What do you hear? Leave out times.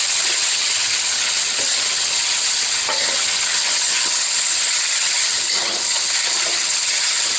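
Fried rice with beef and kailan sizzling in a metal wok while a metal spatula stirs and tosses it, with scrapes and knocks of the spatula against the pan.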